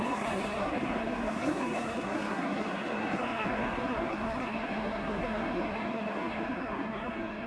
Toulouse, Sept Deniers
Sunday morning with a motor and people talking
Toulouse, France